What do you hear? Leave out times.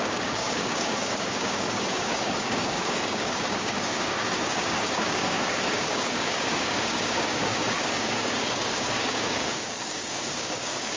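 Cab noise of steam locomotive 498.104 running: a steady wash of running gear and rail noise with steam hissing.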